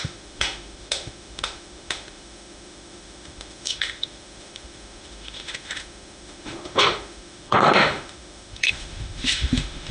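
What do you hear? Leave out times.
Crockery being handled on a table.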